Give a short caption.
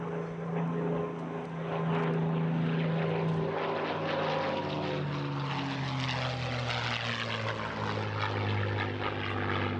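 P-51D Mustang's Packard Merlin V-12 engine and propeller in a flyby: a steady drone whose pitch drops as the fighter passes.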